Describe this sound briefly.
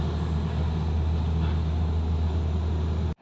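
Heavy diesel trucks pulling up a steep grade under load, engines running at low revs.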